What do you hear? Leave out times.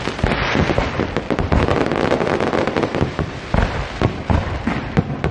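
Aerial fireworks exploding in rapid, overlapping bangs and crackles.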